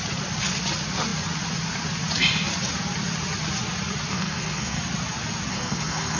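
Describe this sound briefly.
Steady outdoor background: a low rumble under a constant high-pitched whine.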